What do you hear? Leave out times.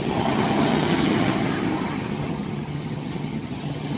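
Ocean surf breaking and washing up a sandy beach.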